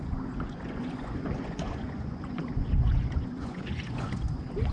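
River water lapping and trickling against the hull of a drifting plastic fishing kayak, with small scattered splashes and a couple of soft swells in the middle.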